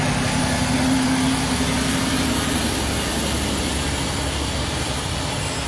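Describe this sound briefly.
Tow trucks passing in procession: heavy diesel engines running, with horns sounding.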